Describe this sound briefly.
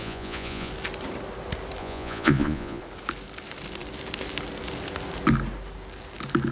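Hands squeezing and crumbling dyed gym chalk in a bowl of loose chalk powder: a continuous soft powdery rustle, broken by a handful of short, louder crunches as lumps of pressed chalk give way. A faint steady hum lies under it.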